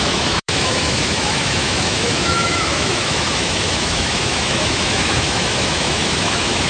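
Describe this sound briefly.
Water pouring and splashing steadily from the spouts of a pool's water-play structure into shallow water.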